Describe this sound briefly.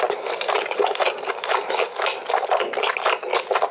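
Close-miked chewing and biting of grilled chicken.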